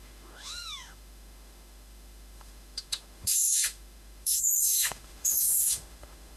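A kitten gives one short rising-and-falling meow about half a second in. Later come four loud, short, harsh bursts of noise with little low end, the loudest sounds here.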